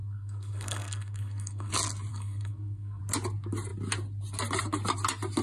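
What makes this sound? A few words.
foil seal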